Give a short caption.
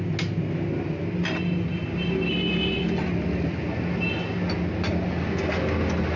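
A handful of sharp metal clicks and knocks as the motor and pump assembly of an opened hermetic refrigerator compressor is handled and worked with a rod, over a steady low hum.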